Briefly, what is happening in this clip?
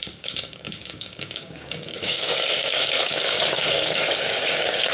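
Cumin seeds crackling in hot oil and ghee in a pressure cooker pot.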